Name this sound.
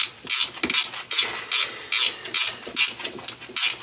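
ratchet wrench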